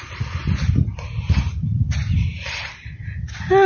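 Wind buffeting the phone's microphone in an uneven low rumble, with light rustling noise from handling; a woman's voice starts speaking near the end.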